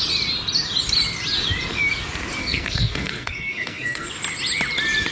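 Several small songbirds chirping and singing, many short quick notes and trills, over a steady low background rumble, with a few faint clicks.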